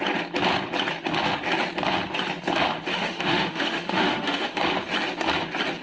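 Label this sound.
vegetable chopper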